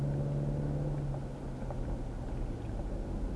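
Car cabin noise while driving along a paved road: steady low engine and tyre rumble, with a low steady hum that fades away about a second in.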